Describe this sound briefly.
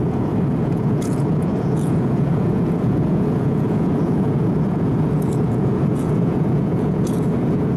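Steady cabin noise inside an Airbus A330-200 airliner in cruise: the even rush of engines and airflow through the fuselage.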